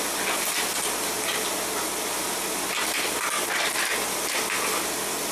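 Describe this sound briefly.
Ground venison sizzling steadily in a skillet over a gas burner, with irregular sharp crinkles and rustles as a cream cheese wrapper is opened by hand.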